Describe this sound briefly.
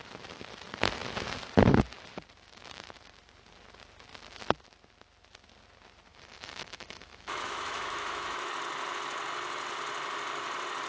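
Crackle and scattered sharp pops of a worn old film soundtrack.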